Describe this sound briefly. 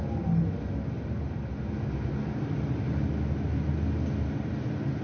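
Inside a CAIO E-Millennium battery-electric bus with Eletra drive: the electric traction motor whines over steady road and body rumble.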